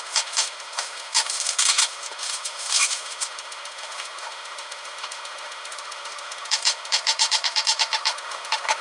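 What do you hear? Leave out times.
Kitchen knife chopping on a wooden cutting board.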